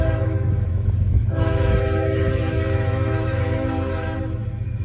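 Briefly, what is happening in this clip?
CSX diesel locomotive sounding its multi-chime air horn as it approaches, a chord of several notes in separate blasts.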